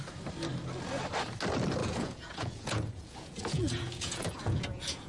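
A person clambering over vehicle seats: clothing and upholstery rustling, with a loud rush of rustling a little after a second in and several short knocks and bumps in the second half.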